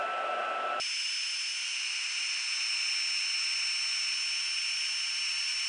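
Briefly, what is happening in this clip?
Craft heat gun running, blowing hot air with a steady high whine over the rush of air, heat-setting expanding puff medium.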